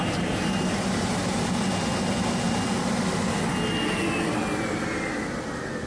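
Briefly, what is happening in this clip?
Box-drawing facial tissue folding machine and its suction blower running down.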